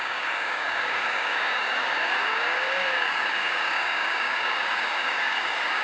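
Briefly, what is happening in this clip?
Britânia hand-held hair dryer running steadily, blowing hot air down onto a row of wax crayons to melt them: a steady rush of air with a faint fan whine.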